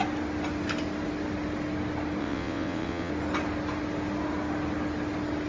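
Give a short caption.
Pneumatic spot welding machine running with a steady electrical hum, with a few scattered sharp clacks.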